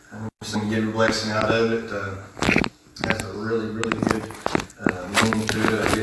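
A man speaking quietly in short phrases into a pulpit microphone, with sharp clicks and rustles of paper being handled on the lectern.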